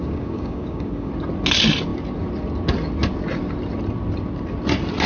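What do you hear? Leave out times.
Crunchy nacho tortilla chip being bitten and chewed close to the microphone.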